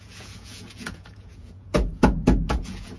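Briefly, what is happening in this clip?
Screwdriver scraping and chipping old tar-like coating and surface rust off the bare steel floor pan of a 1972 Toyota Celica.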